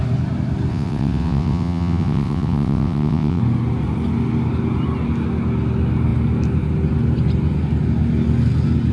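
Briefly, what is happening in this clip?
Steady low motor hum at a constant pitch.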